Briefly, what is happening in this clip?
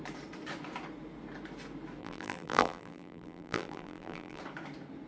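Plastic packet handled and torn open at a kitchen sink, with rustling and a few sharp knocks and clatters.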